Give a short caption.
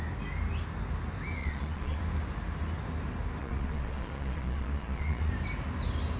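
Small birds chirping in the background over a steady low hum.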